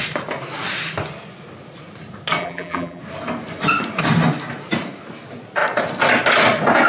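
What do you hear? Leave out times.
Intermittent clatter and scraping as a gloved hand handles a foil-wrapped dish on the metal grate inside an open cast-iron wood stove.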